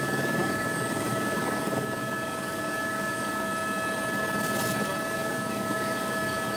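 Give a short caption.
Helicopter in flight heard from inside the cabin: a steady whine of several high tones over a dense, even rumble of rotor, engine and airflow noise.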